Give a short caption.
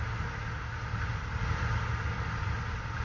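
John Deere 9870 combine running steadily while harvesting soybeans, a continuous engine and machinery drone with a strong low hum that slowly grows louder as the combine comes closer.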